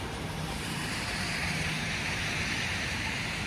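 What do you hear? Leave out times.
Street traffic in falling snow: a steady background of passing cars.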